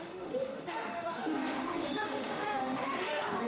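Several people talking over one another: mixed, overlapping chatter.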